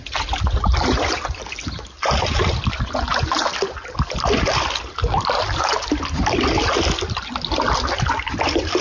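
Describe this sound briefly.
Canoe paddle strokes in calm water: the blade dips and pulls with small splashes and water trickling off it.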